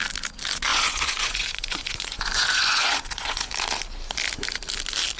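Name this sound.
stump grinding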